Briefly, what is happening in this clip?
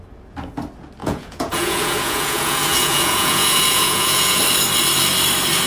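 Gloved hands rubbing stain into wooden boards with a rag, a soft steady rubbing.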